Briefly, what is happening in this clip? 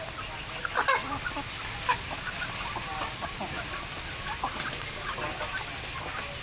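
A flock of chickens clucking as they feed.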